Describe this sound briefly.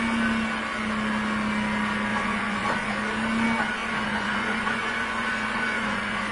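Countertop blender motor running steadily on a thick mixture, its hum wavering slightly as the load shifts, with a few light knocks.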